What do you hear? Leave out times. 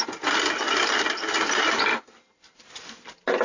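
Barrel-reaming rig running.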